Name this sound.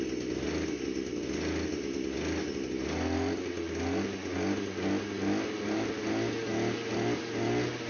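brush cutter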